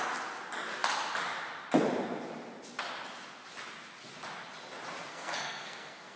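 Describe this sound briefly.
Table tennis ball struck back and forth in two rallies, a quick run of sharp clicks from the ball on the bats and the table, each ringing briefly in the hall.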